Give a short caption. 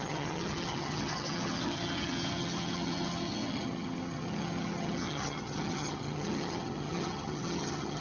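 Small Harbor Freight gas engine running under heavy load, belted to a V8 Cummins diesel to turn it over.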